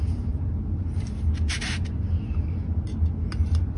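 Thin steel rod being pushed inside the steel tube of a home-built rifling cutter to advance the cutter, giving a few faint metallic clicks and scrapes over a steady low hum.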